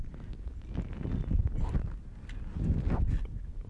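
Camera and microphone handling noise: a low rumble with scattered short knocks and rustles as the camera is moved under the car.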